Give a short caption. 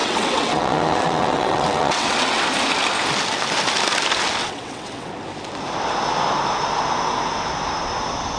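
Food-factory machinery running with a loud, steady hissing noise.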